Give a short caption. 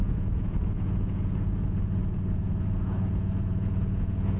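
Yamaha V Star 1300 V-twin engine running on the road, a steady low rumble under wind noise.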